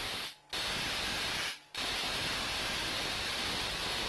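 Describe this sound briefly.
High-voltage arc from microwave oven transformers burning into the circuitry of a waterlogged photocopier: a loud, harsh, crackling arc noise that runs most of the time, breaking off briefly several times.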